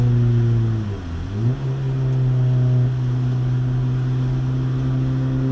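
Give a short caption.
2005 Renault Clio Trophy's 2.0-litre four-cylinder engine heard from inside the cabin while lapping a track.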